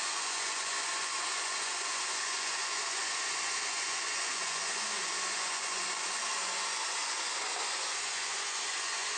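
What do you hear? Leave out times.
Pet hair dryer blowing steadily, an even rush of air that never pauses, while a puppy's curly coat is brushed out.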